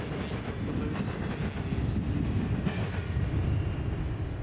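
Freight cars rolling past on the rails: a steady low rumble with scattered sharp wheel clicks, beginning to fade near the end as the last car moves away.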